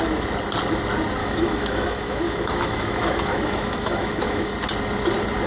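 Knife and metal spike working on a bullhead on a plastic cutting board: a few sharp clicks and ticks, the loudest about five seconds in, over a steady faint background hum.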